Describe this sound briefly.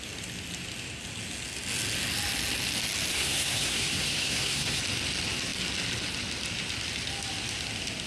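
Model train running on its track: a steady high hiss with fine rattling from the wheels and locomotive motor, over a low rumble.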